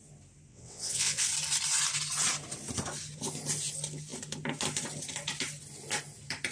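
Paper rustling and crinkling with many small clicks and taps, starting about a second in: the pages of an instruction booklet being handled and turned.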